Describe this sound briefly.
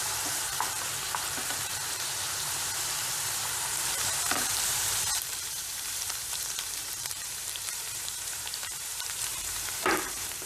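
Chopped onions and green chillies sizzling steadily in oil in a frying pan, stirred with a wooden spatula. Sharp knocks come now and then.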